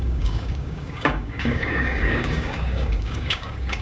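Close-miked biting and chewing of a crispy fried chicken wing, with a few sharp crunches: one about a second in and two more near the end.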